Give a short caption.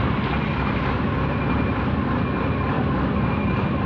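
Heavy diesel engine of a Kobelco RK160-2 rough terrain crane running steadily, with a faint high tone coming and going.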